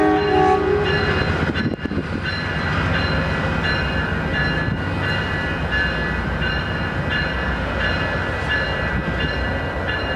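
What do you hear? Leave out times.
Amtrak GE Genesis diesel locomotive sounding its air horn in a series of sustained multi-note blasts.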